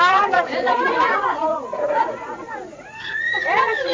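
Several voices talking over one another: overlapping chatter with no clear single speaker.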